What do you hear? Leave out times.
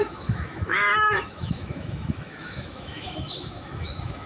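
Domestic cat meowing repeatedly.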